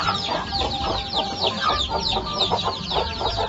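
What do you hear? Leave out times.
Chickens clucking, with a dense high chirring throughout.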